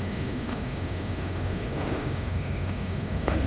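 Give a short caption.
Steady, unbroken high-pitched chirring of a cricket chorus, with a low steady hum underneath.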